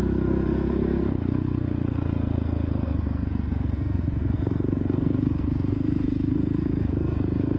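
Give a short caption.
Motocross dirt bike engine running under throttle as it is ridden round the track, its pitch rising and falling several times.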